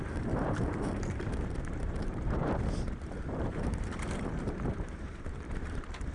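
Mountain bike riding over a dirt singletrack: wind buffeting the microphone as a steady low rumble, with tyre noise and scattered knocks and rattles from the bike over bumps.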